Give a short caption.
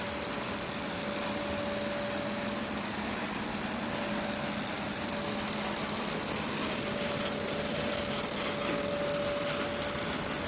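Dry pet-food extrusion line running: a steady industrial machine hum of motors and drives, with a held mid-pitched whine that drops out and returns a few times.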